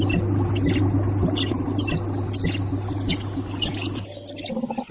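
Water pouring and splashing, with many small irregular splashes over a steady low hum. The sound thins and changes about four seconds in.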